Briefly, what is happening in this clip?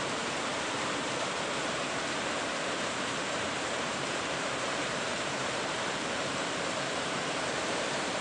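Heavy rain pouring down, a steady dense hiss of water.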